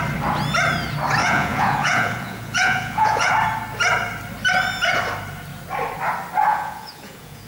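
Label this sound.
dog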